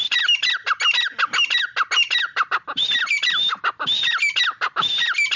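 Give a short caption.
Grey francolin (teetar) calling.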